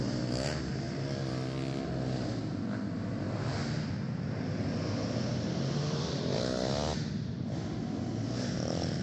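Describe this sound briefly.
Several racing ATVs (sport quads) running laps on a dirt track. The engines rev up and down over and over as the riders back off into the turns and accelerate out of them.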